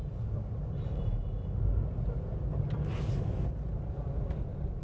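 Steady low road and engine rumble inside a moving car's cabin, with a brief rush of noise about three seconds in.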